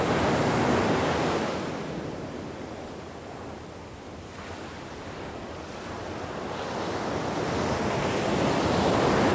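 Sea surf washing, with wind. It fades in at the start, eases off around the middle and builds to its loudest near the end.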